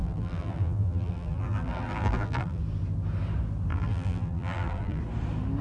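A vehicle engine idling with a steady low hum, under repeated knocks and rustles from the camera being handled.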